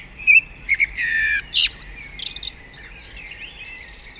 Brno, Lužánky - park ambience
04:30 Brno, Lužánky
(remote microphone: AOM5024/ IQAudio/ RasPi2)